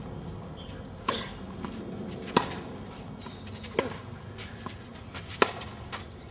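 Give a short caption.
Tennis ball struck back and forth with racquets in a rally.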